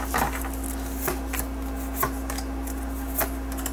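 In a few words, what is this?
playing cards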